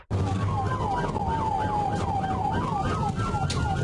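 A short whoosh, then a police car siren heard over steady engine and road rumble. One tone yelps up and down about three times a second while a second tone wails slowly down and then back up.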